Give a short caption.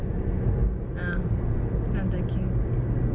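Driving noise inside a moving car's cabin: a loud, steady low rumble of road and engine, with a few snatches of voice.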